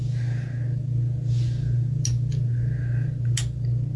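A lamp's inline cord switch clicking as it is toggled off and back on: two sharp clicks, about two and a half and three and a half seconds in, over a steady low hum.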